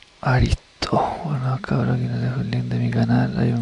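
A faint voice, starting about half a second in.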